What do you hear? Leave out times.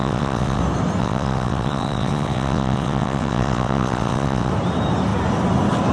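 Steady city road traffic noise, with a few faint short high chirps scattered through it.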